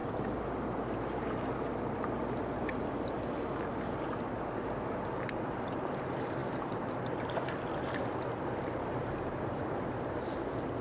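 River water flowing steadily past the rocky bank, an even rushing sound with a few faint sharp ticks now and then.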